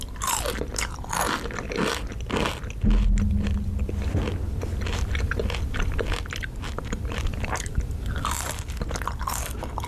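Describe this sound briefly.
Close-miked eating of ketchup-dipped French fries: repeated bites, crunching and wet chewing mouth sounds.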